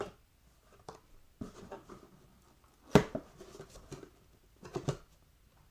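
Cardboard shipping box being handled and pulled open: rustling and scraping of cardboard in several short bursts, with one sharp knock about three seconds in, the loudest sound.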